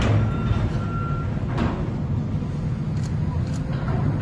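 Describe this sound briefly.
Heavy construction machinery running in a tunnel, with voices in the background and a few sharp knocks.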